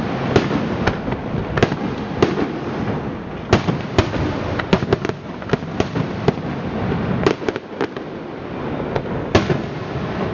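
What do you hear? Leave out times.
Fireworks display.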